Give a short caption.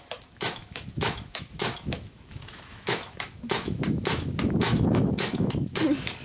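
Paintball marker firing repeatedly.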